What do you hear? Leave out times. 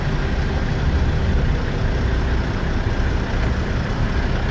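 International dump truck's diesel engine running close by.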